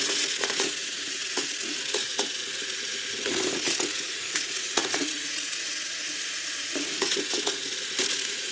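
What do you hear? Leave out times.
Two HEXBUG BattleBots toy robots driving and shoving each other. Their small geared electric motors keep up a steady whir, with frequent sharp plastic clicks and clacks as the bots bump together and knock against the arena's wooden floor and walls.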